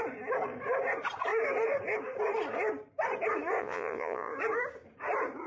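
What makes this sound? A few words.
dog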